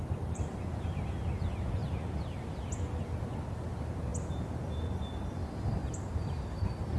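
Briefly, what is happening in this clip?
Songbirds calling by a river.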